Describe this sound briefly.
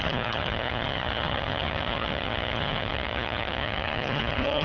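Small river's water rushing steadily over and around a log jam of fallen trees.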